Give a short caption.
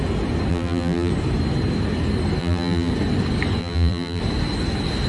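Steady low rumble of outdoor background noise.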